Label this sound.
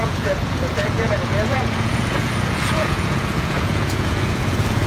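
crowd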